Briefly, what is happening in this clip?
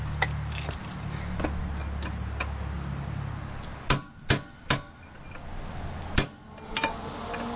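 Hand tools working on a Jeep Wrangler TJ's front steering linkage: many sharp metal clicks and knocks of wrenches and tools on the tie rod end.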